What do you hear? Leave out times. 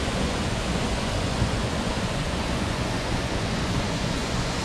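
Loud, steady rush of water, an even roar with no breaks.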